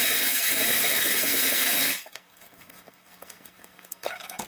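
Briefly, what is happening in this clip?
Black+Decker electric hand mixer running at a steady speed, beaters whirring through sweet potato pie filling in a glass bowl as cream is blended in to loosen it.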